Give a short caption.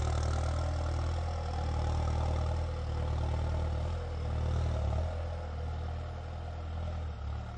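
Kubota M8808 tractor's turbocharged four-cylinder diesel engine running under load as the tractor pushes soil with a front dozer blade. A steady deep engine drone is topped by a high whistle that wavers up and down throughout, the sound of the newly fitted turbo.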